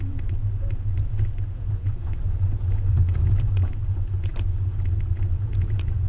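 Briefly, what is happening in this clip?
Steady low rumble of a moving pickup truck's engine and road noise, heard from its open cargo bed, with occasional short knocks and rattles.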